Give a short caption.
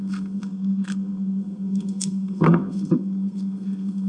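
Small clicks, taps and scrapes of a plastic instrument-cluster housing and its LCD circuit board being handled and worked loose.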